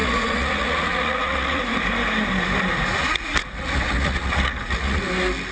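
An engine running, its pitch rising and falling over a heavy low rumble, with a brief dip and change in the sound about three and a half seconds in.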